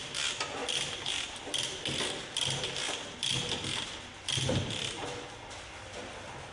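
Hand-operated chain hoist ratcheting in short bursts of clicks, about one to two a second, as it is worked to move a hanging backhoe swing cylinder. It quietens about two-thirds of the way through, with a few more clicks near the end.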